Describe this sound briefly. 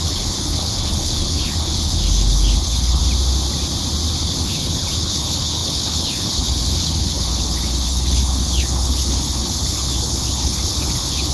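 A steady chorus of insects chirring in the field.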